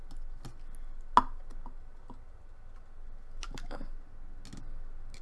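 Jiggly slime with red pieces being squeezed and pulled apart by hand, making scattered soft sticky clicks and squelches, the sharpest about a second in. Near the end it is pressed back into its plastic tub.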